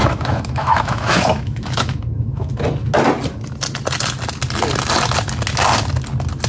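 A foil trading-card pack being torn open and crinkled by hand, with irregular crackles and rustles of wrapper and cardboard box.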